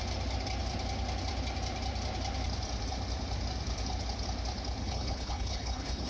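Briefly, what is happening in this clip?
Small diesel switcher locomotive idling with a steady low rumble.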